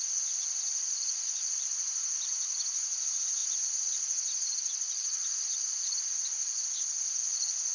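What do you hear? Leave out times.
Crickets chirring: a steady, high-pitched trill that does not let up.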